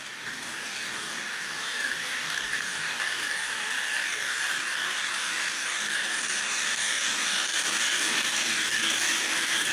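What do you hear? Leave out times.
Poppondetta's N-gauge model of the Tobu 500 series Revaty running on the track: a high motor whine over the rattle of its wheels on the rails.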